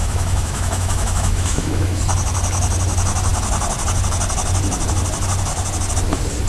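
Graphite pencil shading on paper: faint, steady scratching of the lead, strongest from about two to six seconds in.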